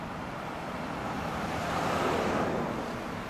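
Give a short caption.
Street traffic.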